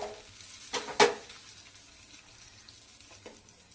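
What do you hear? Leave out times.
A few metal clinks of a small pan against a steel bowl.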